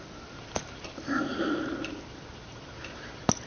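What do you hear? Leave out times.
A small multi-tool being handled, giving a few sharp metal clicks as its little fold-out tools are worked.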